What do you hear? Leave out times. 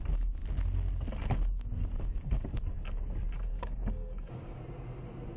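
A vehicle's heavy low rumble, thick with many sharp knocks and rattles.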